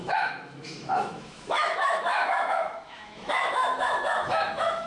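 Small house dogs barking repeatedly in short bursts and runs of barks.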